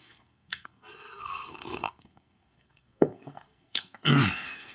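Close-miked eating mouth sounds: chewing and a sip from a mug, with a few sharp clicks and a short vocal sound near the end.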